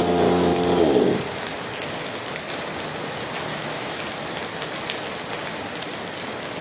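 Ogawa 26cc two-stroke brush cutter engine running, then winding down in pitch and stopping about a second in. Steady heavy rain falling is left after it.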